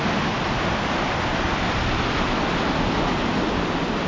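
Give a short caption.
Steady rushing of a mountain stream, an even roar of water.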